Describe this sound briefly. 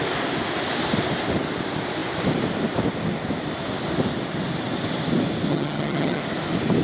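Steady wash of sea surf breaking on the shore, with wind buffeting the microphone.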